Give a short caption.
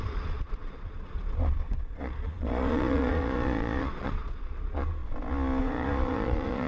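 Racing quad (ATV) engine revving up and down over and over as it is ridden hard along a rough dirt track, over a heavy, constant low rumble of the jolting ride on the bike-mounted camera.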